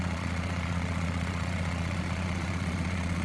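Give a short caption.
Small air-cooled engine of a garden tractor running steadily at idle, heard up close in the engine bay.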